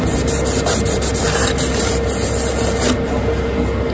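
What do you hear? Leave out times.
Tissue rubbing and wiping over the gold contact pads of a server CPU and around its socket: a soft, scratchy wiping sound with faint small ticks, over a faint steady hum.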